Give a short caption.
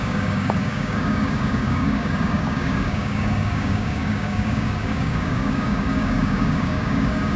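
Steady low kitchen hum under the crinkle and rustle of paper wrappers and clicks of handling as burgers are wrapped and packed into molded pulp takeout boxes.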